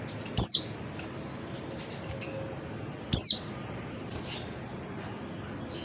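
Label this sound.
white-eye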